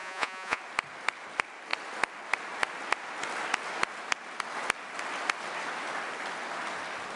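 Conference audience applauding, with one set of sharp, evenly spaced claps standing out at about three a second until a little after four and a half seconds in. The applause swells and then eases slightly toward the end.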